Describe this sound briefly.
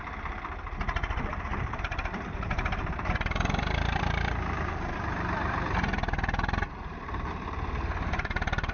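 Swaraj tractor's three-cylinder diesel engine running hard as the tractor tries to drive its trailer out of mud. The sound is continuous, with a couple of sudden breaks.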